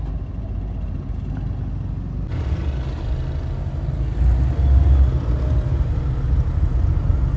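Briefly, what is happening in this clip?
Car engine and road rumble heard from inside the cabin: a steady low rumble while stopped in traffic.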